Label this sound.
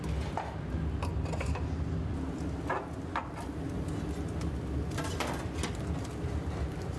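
kebab grill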